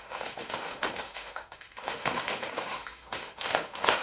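Lay's Poppables chip bag crinkling and crackling in irregular clicks as hands tug at its sealed top, trying to pull it open.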